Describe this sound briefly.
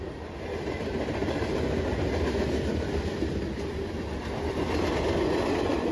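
Freight train cars rolling past on the rails.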